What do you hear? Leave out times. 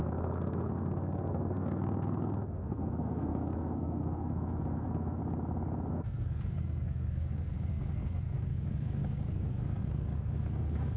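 Loud V-twin cruiser motorcycle engine running at low revs.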